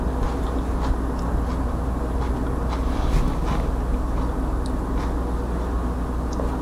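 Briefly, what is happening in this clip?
Raw Marconi red pepper being bitten and chewed, with crisp crunches.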